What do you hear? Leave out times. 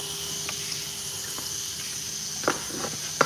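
Oil being scooped from a plastic bucket with plastic cups and poured into a stainless steel filler hopper. Scattered light knocks and clicks come from the scoops against the bucket and hopper.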